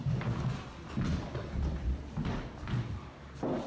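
Footsteps walking across a hard floor at about two steps a second, with a louder clack near the end.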